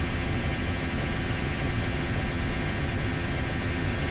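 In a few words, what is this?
electrical hum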